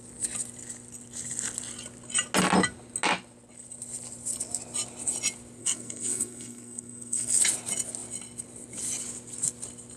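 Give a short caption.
Metal clinks and knocks from an old Walworth Stillson pipe wrench being handled and worked apart on a wooden workbench, its parts knocking against each other and the bench.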